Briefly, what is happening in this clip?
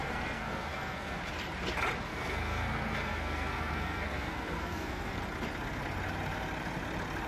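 Massey Ferguson 260 tractor's three-cylinder diesel engine running steadily as the tractor pulls a trailer. It gets louder as the tractor comes close.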